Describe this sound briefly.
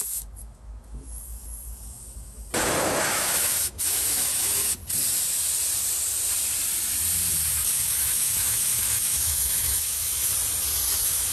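Air spray gun spraying paint.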